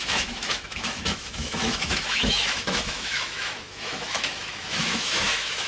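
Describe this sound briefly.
Cardboard shipping box being lifted and slid off a plastic-wrapped, rolled mattress topper: rustling plastic and scraping cardboard with several soft thumps.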